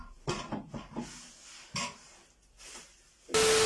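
Clicks, knocks and rustles of chair parts handled in plastic wrapping, then, about three and a half seconds in, a loud burst of TV-static hiss with a steady beep, a glitch transition effect lasting about a second.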